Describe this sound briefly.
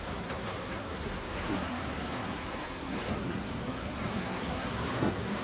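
Wind buffeting the microphone over the noise of churning water and waves.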